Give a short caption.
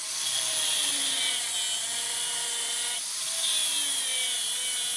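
Handheld angle grinder grinding down the weld on a repaired steel square shaft: a steady high whine and grinding hiss, the motor's pitch sagging and recovering as the disc is pressed onto the metal, with several brief breaks where it lifts off.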